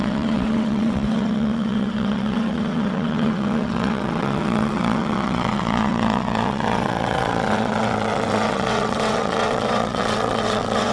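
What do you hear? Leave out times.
Diesel Chevrolet Silverado HD pickup pulling a weight-transfer sled at full throttle.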